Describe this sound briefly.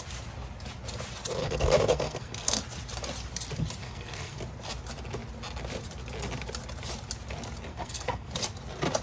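Gloved hands handling an engine's air-intake tube and its couplers and clamps: scattered light clicks, taps and rubbing of parts.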